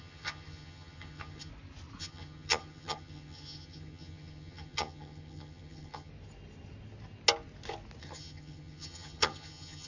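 Wrench and socket clinking on metal, about a dozen irregular sharp clicks, as a sump drain plug is loosened for an oil change, over a low steady hum.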